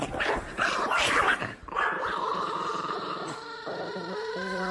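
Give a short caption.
Small long-haired dog growling and grumbling.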